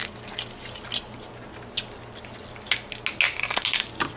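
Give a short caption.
Close-miked eating of a king crab and shrimp boil: soft chewing and small mouth and finger clicks.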